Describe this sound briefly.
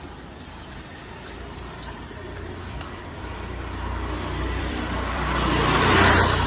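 A road vehicle passing close by.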